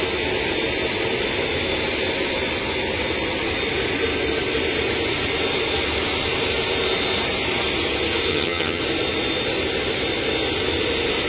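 Jet aircraft running on the apron: a steady, loud rushing noise with a faint high whine.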